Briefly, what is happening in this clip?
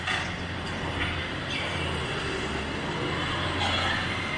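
Diesel engines of a Volvo crawler excavator and a skid-steer loader running at a demolition site: a steady low drone.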